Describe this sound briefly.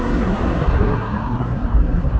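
Street traffic.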